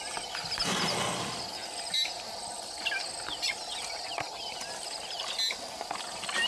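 Bush ambience: many small birds chirping, a faint steady insect hum, a soft breathy rush about a second in, and a few sharp ticks.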